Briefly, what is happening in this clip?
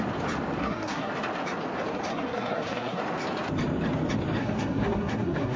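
Narrow-gauge Henschel steam locomotive hauling a long train of steel skip wagons, with dense rattling and clicking from the wagons' wheels and couplings over the track. It grows steadily louder.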